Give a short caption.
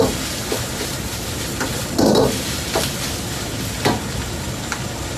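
Metal ladle clanking and scraping against a wok as fried rice is stir-fried, over a steady hiss of the rice frying.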